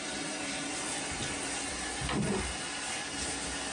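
Handheld shower head spraying steadily onto a wet Alaskan Malamute's coat in a bathtub, with one brief louder sound about halfway through.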